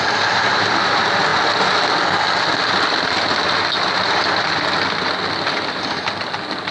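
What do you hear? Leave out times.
Model railway train running on track: the steady rattle of a long rake of small wagons rolling over the rails.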